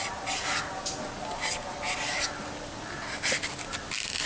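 A knife scraping and cutting vegetables: a series of short, scratchy strokes, the loudest and longest about four seconds in.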